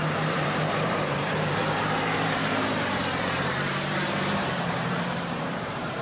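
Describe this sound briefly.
Large John Deere tractor engines running steadily as they pull loaded two-trailer beet trains, with a thin high whistle over the engine note.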